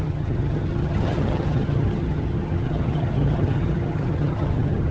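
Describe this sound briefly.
Engine of a moving vehicle running with a steady low rumble.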